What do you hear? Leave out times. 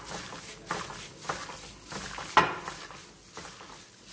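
Sliced pork, marinated with beaten egg, being squeezed and turned by a plastic-gloved hand in a ceramic bowl: wet squelching and crinkling of the plastic glove, with irregular sharp taps.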